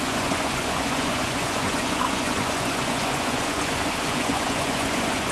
Valea Morilor Park, Chișinău, Moldova - The streamflow from the valley of the mills.
The recording of one of the streamflow from the "Valley of the mills" park.
Recorded with a Zoom H6 (SSH-6 mic)